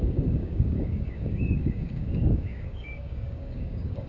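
Wind rumbling on an outdoor camera microphone, gusting strongly and then easing off about two-thirds of the way through, with faint bird chirps above it.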